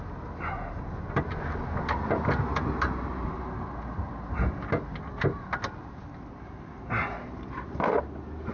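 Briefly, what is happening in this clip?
Irregular metallic clinks and knocks of hand tools, sockets and car parts being handled during work under a car, over a steady low hum.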